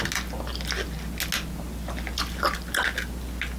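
King crab knuckle shell crackling and clicking in irregular sharp cracks as it is cut, the hard shell resisting the blades.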